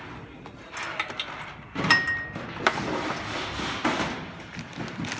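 Electrical cables and plug connectors being handled and bundled against a chair's frame: irregular rustling with a few sharp knocks and clicks, the loudest about one and a half seconds in.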